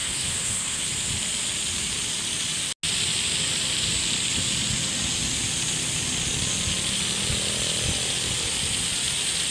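A field of many pinwheels whirring and fluttering in the wind, with wind rumbling on the microphone. The sound cuts out for a split second about two and a half seconds in.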